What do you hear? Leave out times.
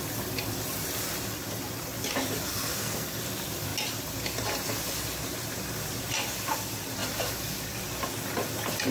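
Raw mutton pieces sizzling in hot oil in an aluminium pressure cooker, a steady frying hiss.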